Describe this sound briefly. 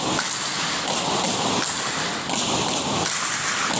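Several pairs of tinikling poles being knocked on a wooden gym floor and clapped together, sharp knocks repeating in a fast, steady rhythm.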